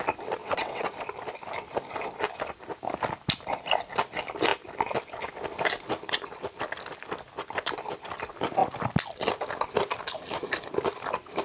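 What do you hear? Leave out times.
Close-miked chewing and biting of boiled pork belly (bossam) with napa-cabbage kimchi: a continuous run of small wet clicks and smacks from the mouth.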